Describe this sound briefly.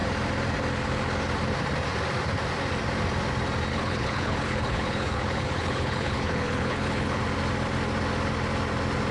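Scania 124GB crane truck's straight-six diesel engine running steadily while its loader crane boom is hydraulically raised and extended.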